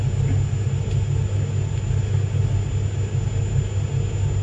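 3D pen's small filament-feed motor running steadily while extruding ABS plastic, a continuous low whir with a faint thin high whine above it.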